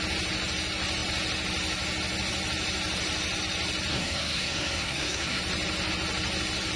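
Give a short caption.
Sawmill band saw running steadily while its blade rips lengthwise through an old, hard teak log: a continuous machine drone with the noise of the cut over it.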